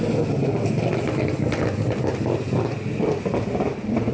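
Engine of a V8 Supercars race car running at low speed as the car drives past along the pit lane and moves away, with an uneven, crackly note.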